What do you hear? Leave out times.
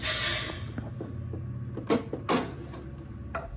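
Knocks and clunks of a wooden wall-clock case being handled.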